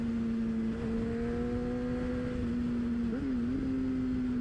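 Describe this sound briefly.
Motorcycle engine running under way.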